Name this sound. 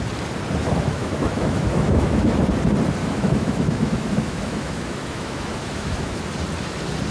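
thunderstorm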